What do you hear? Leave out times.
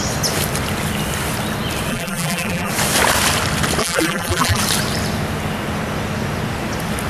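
Songbirds singing in short repeated phrases several times over the steady rush of stream water.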